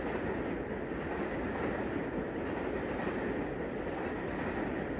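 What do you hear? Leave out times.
New York City subway train running past, a loud steady rumble with the clatter of wheels over rail joints.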